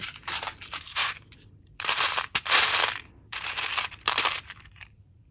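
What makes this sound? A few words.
LEGO pieces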